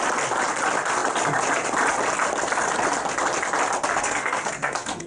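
Audience applauding, with dense, steady clapping that dies away near the end.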